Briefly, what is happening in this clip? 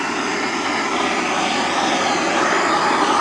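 Chainsaw running as it carves into wood, its engine pitch rising and falling through the cuts.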